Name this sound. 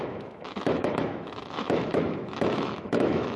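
fireworks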